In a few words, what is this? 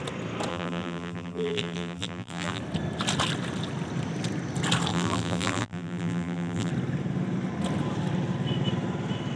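water splashing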